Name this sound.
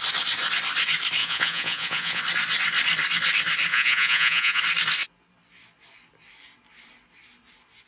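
sandpaper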